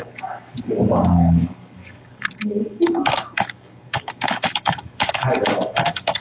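Typing on a computer keyboard: quick, irregular keystroke clicks that come thickest in the second half.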